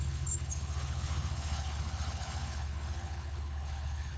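Commuter train's diesel engine running: a deep, steady rumble with a fine, rapid pulse, easing slightly toward the end.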